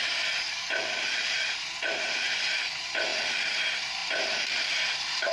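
Toy walking robot's electric motor and plastic gearbox whirring steadily as it walks, with a cycle that repeats about once a second. The gearbox runs with a newly fitted replacement inner gear that fits properly.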